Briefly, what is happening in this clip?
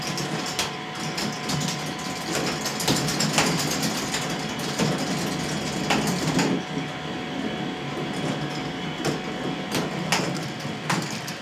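K'nex ball machine running: plastic balls clicking and clattering along plastic tracks and elements, over the steady whirr of the motor-driven lifts.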